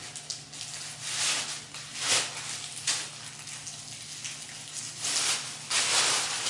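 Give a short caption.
Plastic grocery bags rustling and crinkling in irregular bursts as items are pulled out.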